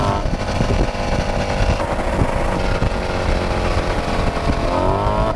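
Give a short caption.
Maserati Quattroporte Sport GTS's 4.7-litre V8 running at speed through its exhaust. Its pitch holds.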